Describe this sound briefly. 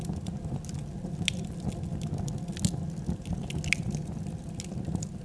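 A wooden paddle stirring dry rice grains in a wide pan: a steady rustling scrape with scattered sharp little clicks.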